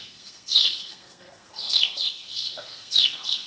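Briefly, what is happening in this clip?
Small birds chirping repeatedly.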